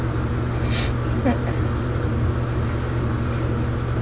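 A steady low hum, with a short scrape about a second in as a silicone spatula stirs melting oils and lye in a plastic tub.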